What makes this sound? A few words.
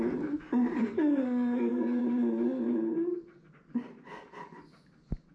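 crying, dog whine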